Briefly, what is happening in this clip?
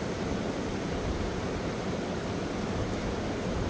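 Small waterfall spilling over sandstone into a pool: a steady rush of falling water.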